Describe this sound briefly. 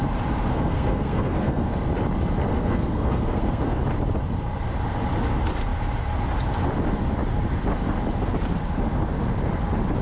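Loud, steady wind noise buffeting the microphone of a camera on a moving racing bicycle, with a constant high hum running through it.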